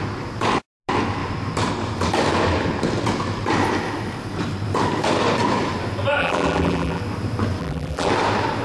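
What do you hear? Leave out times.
Tennis balls struck by rackets in a rally on an indoor court.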